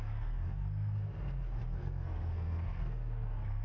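Semi-truck's diesel engine running under load as the truck is backed up, heard from inside the cab: a steady low drone whose note rises about half a second in and shifts again around two to three seconds in.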